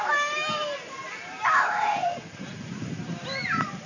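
A young child's short, high-pitched wordless calls and babble: one drawn-out call near the start, a brief noisy burst in the middle and a quick rising-and-falling call near the end.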